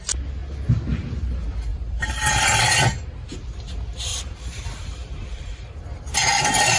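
Steel axle jack stand scraping across a concrete floor as it is slid out from under the van. There are two stretches of scraping: a short one about two seconds in and a longer one starting near the end.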